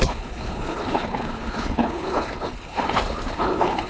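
Electric mountain bike riding down a bumpy dirt trail: tyres on dirt and roots with the bike rattling, and a sharper knock now and then.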